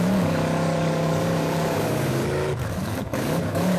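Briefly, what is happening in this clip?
Engines of full-size demolition derby cars revving hard and falling back, over and over, as the cars shove against each other. More than one engine is heard at once, and their pitches rise and fall across each other.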